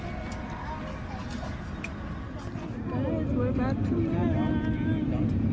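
Airliner cabin noise, a low steady rumble, with people talking in the background that gets louder about halfway through.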